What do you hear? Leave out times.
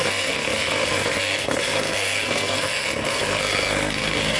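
Handheld electric massager buzzing steadily.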